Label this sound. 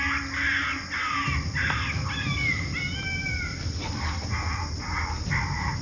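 coyote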